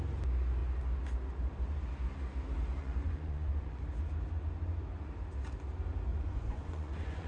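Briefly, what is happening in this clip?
Cardboard inner-tube boxes being handled and opened by hand: scattered light clicks and rustles.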